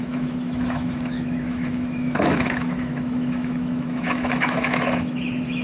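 Wooden keel blocks knocked into place under a hoisted boat's hull: one sharp wooden knock about two seconds in, then a few lighter knocks a couple of seconds later, over the steady hum of the boat travel hoist's engine.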